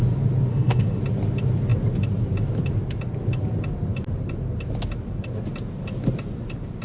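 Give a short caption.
Car-cabin sound of a Jeep Compass mild hybrid.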